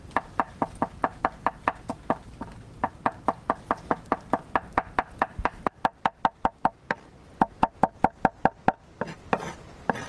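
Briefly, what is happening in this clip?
A knife chopping garlic on a wooden chopping board.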